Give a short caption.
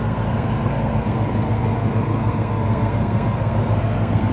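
Trane XR14 3-ton heat pump outdoor unit running in cooling mode: its Alliance scroll compressor and condenser fan give a steady hum.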